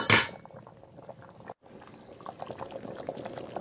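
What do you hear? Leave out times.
A pot with a whole chicken in it boiling, with steady fine bubbling.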